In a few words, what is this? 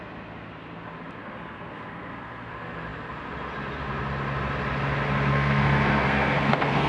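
train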